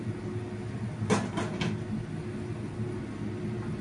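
A glass pan lid set down on a frying pan: a sharp clack about a second in, then two lighter knocks as it settles, over a steady low hum.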